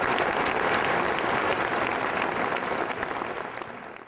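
Audience applauding, dying away and then fading out near the end.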